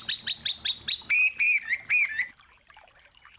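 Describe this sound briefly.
Small songbirds singing in bursts of quick whistled sweeps, chirps and fast trills.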